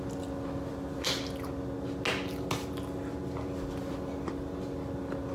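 Three sharp clicks over a faint steady hum: a loud one nearly one and a half seconds in, then two more about a second later, close together.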